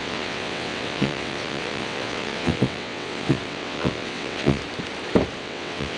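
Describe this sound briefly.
Rain and rushing river water: a steady even hiss with scattered sharp taps of drops.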